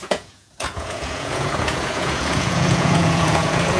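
LEGO 4561 Railway Express's 9V train motor starting up about a second in and running around the plastic track: a steady motor hum with wheel and track rattle that grows louder as the train gathers speed.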